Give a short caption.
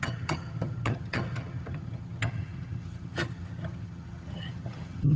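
Light metallic clicks and ticks as a steel turnbuckle form aligner and hammer are handled.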